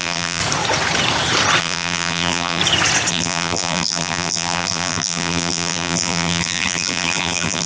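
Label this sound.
bison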